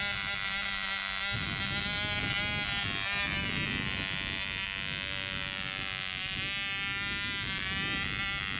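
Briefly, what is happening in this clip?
Small model-airplane engine on a Half A Kadet running at high speed, a steady high-pitched buzz that wavers slightly in pitch, with gusty wind rumbling on the microphone.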